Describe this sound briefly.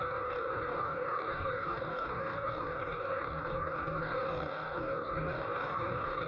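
Westfield sports car driving at a steady cruise, heard from its open cockpit: a steady engine note over wind and road noise.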